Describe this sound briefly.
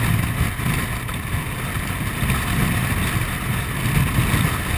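Honda Forza 125 scooter's single-cylinder four-stroke engine running at road speed, mixed with wind noise.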